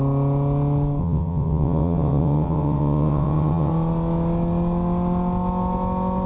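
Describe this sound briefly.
Mazda Miata 1.6-litre four-cylinder engine running hard in a lightweight track car.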